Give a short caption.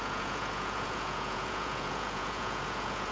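Tractor diesel engine running as it works a plastic-mulch corn planter.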